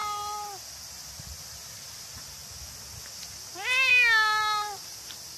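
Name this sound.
cat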